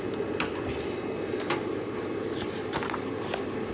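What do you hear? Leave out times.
Handling noise on a tabletop: a sheet of paper and test leads being moved about, with about half a dozen light clicks and taps over a steady low hum.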